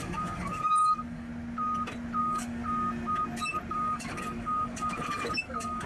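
Caterpillar tracked excavator tracking onto a steel frame: its travel alarm beeps about two to three times a second over the steady diesel engine, with metallic clanks and knocks as the steel tracks climb onto the steel frame.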